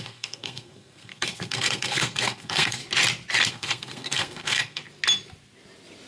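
A socket tool undoing the mounting nut of a can-type filter capacitor on a steel radio chassis: a run of quick metallic clicks and scrapes, a few a second, ending about five seconds in with one sharp, ringing metal clink.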